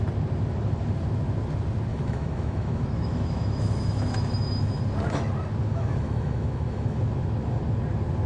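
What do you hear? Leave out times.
Cummins ISL9 diesel engine of a 2011 NABI 416.15 transit bus, heard from the rear of the bus while under way, a steady low drone with the odd knock and rattle.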